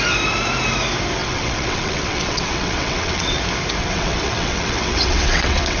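Steady low rumble of background noise that grows louder about four and a half seconds in, with a few faint clicks.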